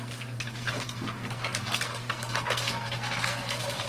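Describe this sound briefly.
Sharpened loop trimming tool scraping clay off the base of an inverted bowl turning on a potter's wheel.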